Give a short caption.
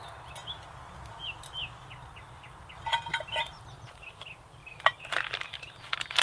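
Campfire crackling under birdsong.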